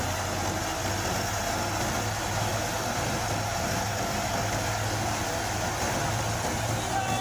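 Tractor-driven threshing machine running steadily: the New Holland 640 tractor's engine and the thresher's drum make an even, continuous noise with a low hum under it.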